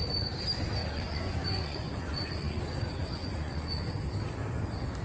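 Outdoor ambience in a park: a steady low rumble, with a faint high-pitched chirping that comes and goes.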